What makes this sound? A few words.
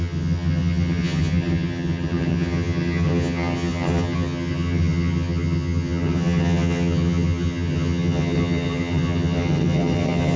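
freight train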